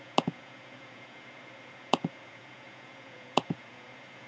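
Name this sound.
mouse click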